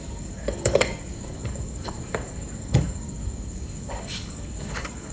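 Light clicks and knocks from a chainsaw guide bar being handled and fitted onto the bar mount of a Makita MUC400 electric chainsaw, with a cluster about half a second in and the loudest, a dull knock, about two and a half seconds in.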